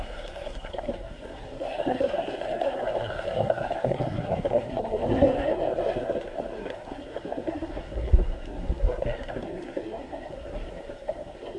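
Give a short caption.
Muffled gurgling and sloshing water, swelling and easing, with a few low thumps.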